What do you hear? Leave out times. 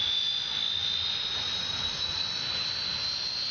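English Electric Canberra's twin Rolls-Royce Avon turbojets running on the ground with a loud, steady high whine over a low rumble.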